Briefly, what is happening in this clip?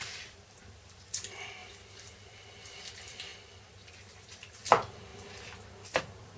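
Boker PSK knife cutting and working through raw chicken on a plastic cutting board: wet squelching of skin and meat, with four sharp knocks.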